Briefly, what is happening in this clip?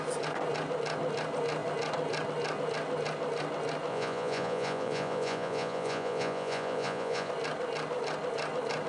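Domestic sewing machine running steadily while free-motion quilting through a quilt with a spring-loaded hopping foot, its needle strokes in a rapid, even rhythm.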